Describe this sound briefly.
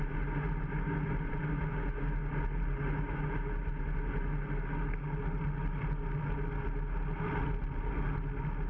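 Steady rumble of wind and road noise on a bicycle-mounted action camera while riding.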